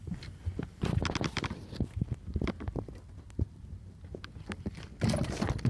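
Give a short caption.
Knocks and rattling clatter of things being moved in a small aluminum fishing boat.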